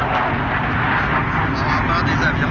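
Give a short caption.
An aircraft flying over, picked up by a camcorder's microphone: a steady low rumble.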